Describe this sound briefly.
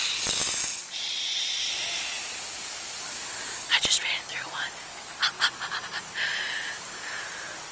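Lawn sprinklers hissing as they spray.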